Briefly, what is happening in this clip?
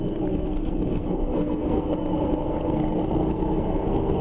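Mercedes-Benz O 405 N2 city bus running, its rear engine and drivetrain heard from inside the rear of the passenger cabin as a steady drone with slightly drifting tones.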